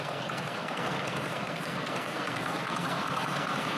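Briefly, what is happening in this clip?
Miniature live-steam locomotive hauling a riding train along a garden railway track, running with a rapid ticking beat that grows steadily louder as the train draws near and passes close.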